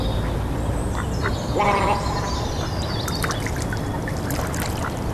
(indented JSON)
{
  "title": "Atlantic Pond, Ballintemple, Cork, Ireland - Duck Dispute",
  "date": "2020-04-27 21:00:00",
  "description": "I placed my recorder on the edge of the pond, facing the Island, and sat far enough away from it that the birds wouldn't be discouraged by my presence. The reverb is lovely on this side of the pond. There's some nice Moorhen and Egret sounds. A group of ducks had a spectacular fight. Two drakes hung around right next to the recorder afterwards and I was holding my breath hoping they wouldn't knock it in to the pond (which to my relief they didn't).\nRecorded with a Roland R-07.",
  "latitude": "51.90",
  "longitude": "-8.43",
  "altitude": "3",
  "timezone": "Europe/Dublin"
}